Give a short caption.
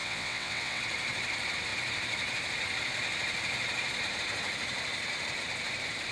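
1939 Cadillac V16's L-head (flathead) engine idling steadily.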